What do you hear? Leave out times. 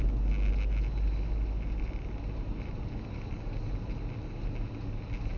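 A car driving on a wet road, heard from inside the cabin.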